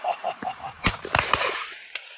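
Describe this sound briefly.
Shotguns firing along a line of guns at driven game birds: a dozen or so shots at uneven intervals, some close and loud, others fainter and farther off, several in quick pairs.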